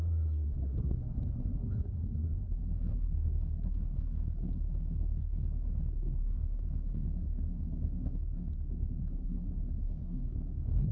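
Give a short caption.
Rally car engine heard from inside the cabin, its revs rising and falling as the car rolls along slowly.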